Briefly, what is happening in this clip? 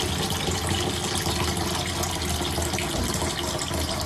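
Steady rushing background noise, even throughout, with a few faint ticks.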